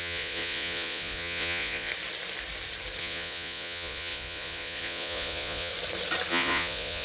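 Hot mustard oil sizzling steadily in a pressure cooker as grated onion is added to crushed garlic, ginger and panch phoron frying in it.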